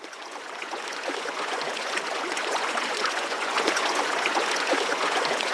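Stream water running and babbling over stones, full of small quick gurgles, fading in over the first second and then holding steady.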